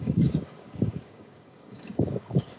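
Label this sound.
wire connectors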